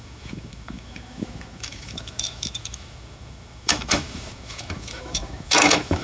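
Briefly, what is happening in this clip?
Hard plastic Playmobil toy pieces being handled and set on the playset: light clicks and rustles.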